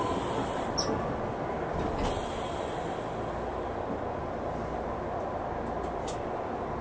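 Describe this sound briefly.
Steady rumble and hiss of a Tokyo Metro Hanzomon Line subway car, heard inside the car.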